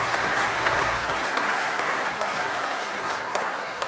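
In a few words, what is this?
applause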